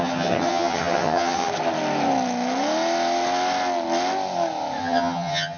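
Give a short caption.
Chevrolet Corvette C6's V8 held at high revs in a burnout, its pitch wavering up and down as the rear tyres spin and squeal over a hiss of tyre noise.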